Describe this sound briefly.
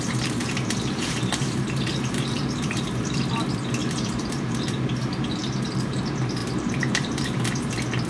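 Kitchen cooking sounds: a steady low hum with many light, scattered ticks and drips, thickest through the first two-thirds.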